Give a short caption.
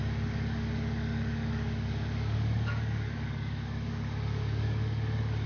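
The engine of a homemade hydraulic mini crane runs steadily as the boom is lowered for stowing. Its note shifts several times as the hydraulics take and release load.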